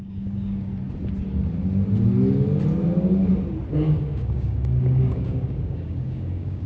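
A car engine accelerating: its pitch climbs for about two seconds, drops suddenly about three and a half seconds in, then the engine runs on steadily at a lower pitch.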